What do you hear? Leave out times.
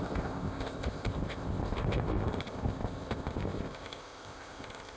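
BMX bike ridden over concrete with the sound picked up by a chest-mounted action camera.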